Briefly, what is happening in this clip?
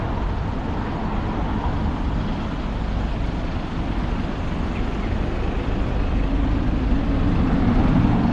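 Street traffic noise with a double-decker bus passing close by.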